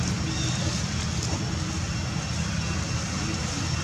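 Steady low rumbling background noise with an even hiss above it.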